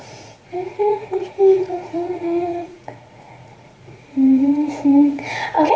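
A girl humming a tune with her mouth closed: a phrase of several level held notes, a pause, then a shorter, lower phrase near the end.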